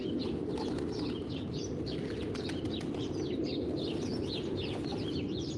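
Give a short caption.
Pigeons bathing in a shallow tray of water, flapping their wings and splashing, with pigeons cooing steadily throughout.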